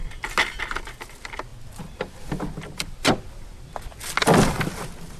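Black plastic 5-gallon buckets lifted, knocked and set down, and red potatoes handled into a crate: scattered sharp knocks and rattles, with two heavier knocks near the end.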